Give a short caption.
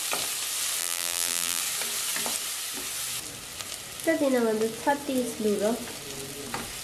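Chopped onions frying and sizzling in hot oil in an aluminium pot, stirred with a wooden spatula that scrapes the pot bottom in short bouts.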